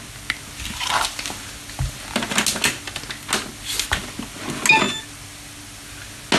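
LG Hom-Bot robot vacuum moving about in its search mode: irregular clicks, knocks and crinkly rattles, a few louder knocks in the second half, over a faint steady hum.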